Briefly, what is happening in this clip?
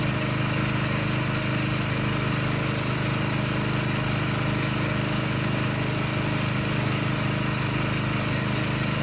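Pressure washer running steadily while its wand sprays water, rinsing soap foam off a car.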